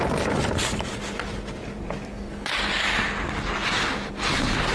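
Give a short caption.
Rustling and scraping of a paper sheet of foam stickers being handled by fingers, in irregular bursts with scattered small clicks and taps, over a faint steady hum.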